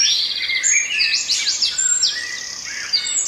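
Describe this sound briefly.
A chorus of many small birds chirping and singing at once, full of fast trills of rapidly repeated notes, swelling and fading in waves.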